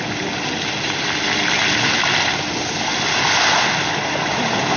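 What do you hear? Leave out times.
Fountain water jets spraying and splashing back onto a lake, a steady rushing hiss that dips and swells several times as the jets change pattern.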